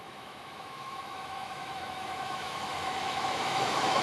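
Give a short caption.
An electric commuter train passes.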